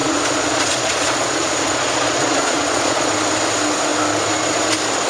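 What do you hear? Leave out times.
Liebherr tracked excavator running steadily under load as its arm tears into a building, with continuous crunching and clattering of falling masonry rubble mixed into the engine noise.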